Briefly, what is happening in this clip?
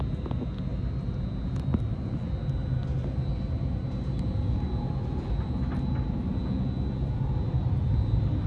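Caltrain passenger train running on the track, heard inside the passenger car: a steady low rumble that slowly grows louder as the train picks up speed.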